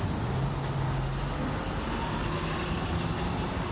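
Freight train's flatcars rolling across an elevated railway bridge, a steady low rumble mixed with a steady engine hum.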